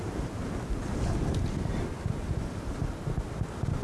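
Microphone noise: a low rumble with soft, irregular low thumps that come more often in the second half.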